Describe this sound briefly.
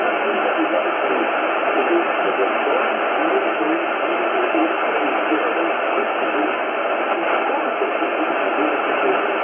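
Icom IC-R71E communications receiver tuned to 4885 kHz shortwave, playing a weak broadcast signal from Rádio Clube do Pará: a voice faintly heard through steady hiss and static, with everything above about 4 kHz cut off.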